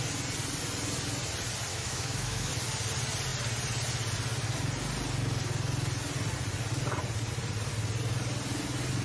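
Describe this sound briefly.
A motor vehicle's engine running steadily as it drives through a flooded street, heard from inside the vehicle, with a constant rushing hiss of water.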